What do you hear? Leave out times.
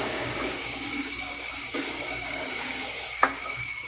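Pininyahang manok (chicken and pineapple stew) simmering in a wok, a steady sizzling, bubbling hiss.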